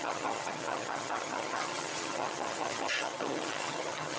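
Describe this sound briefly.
Gloved hands mixing cut chives and scallions into wet red pepper seasoning in a large metal bowl.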